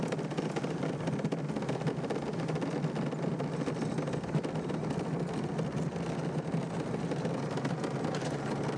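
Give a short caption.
Luge cart rolling downhill on a concrete track: a steady, loud rumble and rattle from its wheels and frame, with small clicks from bumps in the surface.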